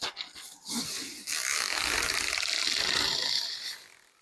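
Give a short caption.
Backing sheet being peeled off clear hot-fix rhinestone transfer tape.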